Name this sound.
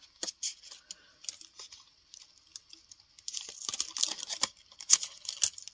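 adhesive tape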